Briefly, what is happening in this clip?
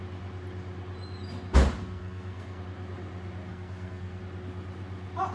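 Steady low hum in a kitchen.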